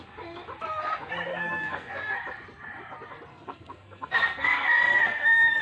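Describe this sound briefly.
Gamecock roosters crowing: two crows.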